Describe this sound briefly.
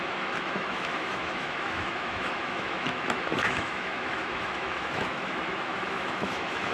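Steady background hiss and hum, with soft rustling and a few sharp taps and clicks, about half a dozen in all, as a fabric item and a plush toy are handled close to a phone microphone.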